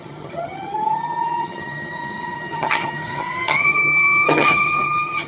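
A woman's long, high-pitched excited squeal held on one note. It slides up at the start and steps up higher about three and a half seconds in, with a few sharp clicks of packaging being handled.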